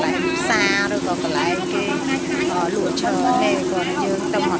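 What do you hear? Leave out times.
People talking over a steady mechanical hum that holds one pitch throughout.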